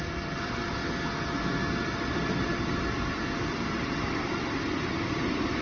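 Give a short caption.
Euskotren 900 series electric train approaching through the tunnel into an underground station.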